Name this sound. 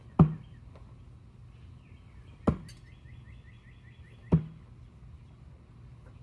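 throwing knife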